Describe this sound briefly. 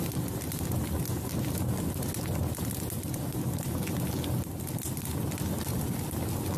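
Wood campfire crackling, with irregular sharp pops and snaps over the steady low rush of the flames.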